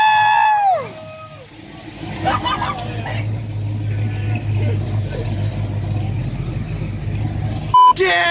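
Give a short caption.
Classic Oldsmobile Cutlass muscle car revving hard while drifting on wet pavement: the engine pitch climbs and is held high, drops.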